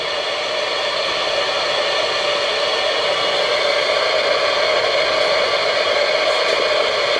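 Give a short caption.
Sony ICF-2001D receiver switched to AM, its speaker giving a steady hiss laced with several constant whining tones of interference rather than a clear station.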